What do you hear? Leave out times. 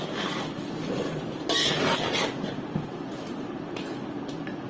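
Steel plate and spoon clanking and scraping against a large aluminium tub while scooping out spiced mango pickle pieces.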